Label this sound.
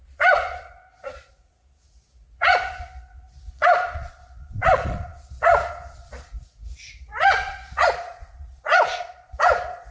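dog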